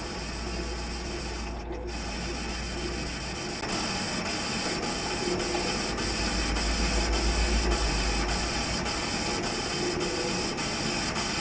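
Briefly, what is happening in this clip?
Metal lathe running slowly while its tool takes a fine cut on a hot-rolled steel flywheel blank, a steady mechanical running.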